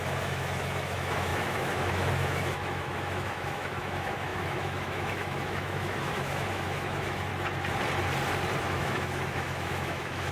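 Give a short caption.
Engine of a small narrow-gauge diesel locomotive running steadily as the train travels along the track, heard from on board with a constant low hum.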